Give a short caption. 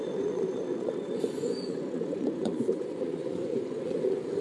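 A bicycle rolling along an asphalt bike path.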